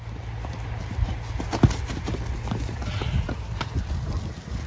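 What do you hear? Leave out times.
Footsteps crunching on gravel, with a puppy scampering alongside, heard as a run of small scuffs and clicks and a faint short call now and then.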